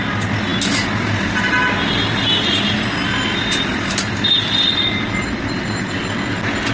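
Steady background traffic noise with faint horn toots, and a few sharp clicks of kitchen scissors snipping enoki mushroom stems in a steel bowl.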